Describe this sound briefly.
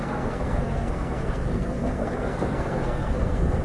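A steady low engine hum under a continuous rush of moving water.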